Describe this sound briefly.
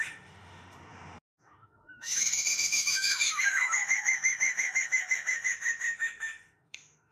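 Poksay mandarin laughingthrush singing in two long phrases of rapid repeated notes, with a short break between them.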